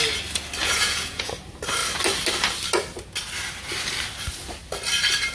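Handling noise from unpacking and opening a heavy power amplifier: irregular scraping and rustling with light metallic clinks and knocks.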